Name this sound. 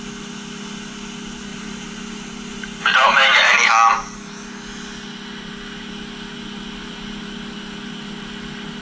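hum and voice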